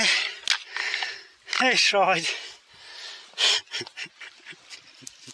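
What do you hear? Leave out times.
A man's voice laughing and exclaiming without clear words, in short downward-bending bursts with breathy gasps between them.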